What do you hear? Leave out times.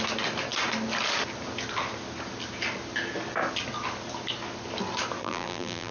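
Tangerines being peeled and pulled apart by hand: faint, scattered tearing and crackling of the peel in short clicks.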